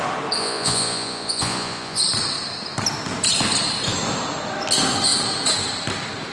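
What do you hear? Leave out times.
Basketball bouncing on a hardwood gym floor during a one-on-one game, with sneakers squeaking sharply again and again as the players cut and change direction, echoing in the gym.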